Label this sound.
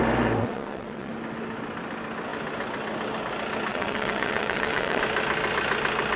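truck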